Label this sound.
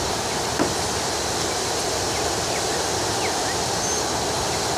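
ambience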